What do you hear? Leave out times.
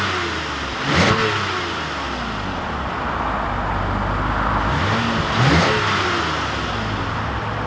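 2020 Toyota Camry XSE's 3.5-litre V6, heard at its exhaust from beneath the rear of the car.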